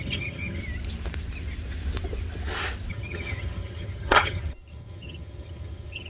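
Outdoor ambience by the water: a low steady rumble with faint bird chirps, and one sharp knock about four seconds in. The sound drops out for a moment just after the knock and returns quieter, with a few more chirps.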